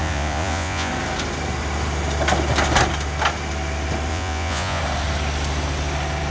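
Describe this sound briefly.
Cat 305.5E2 mini excavator's diesel engine running steadily as it digs, with scattered clanks and knocks from the work.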